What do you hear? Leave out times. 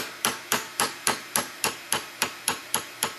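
Hammer striking a thin steel punch to drive out the pin holding a C4 Corvette pop-up headlight motor carrier.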